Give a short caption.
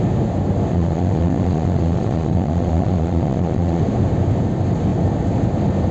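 Steady low rumble inside the cab of a Scania R500 truck cruising at motorway speed: engine, tyre and wind noise blended together, with no change in pitch or level.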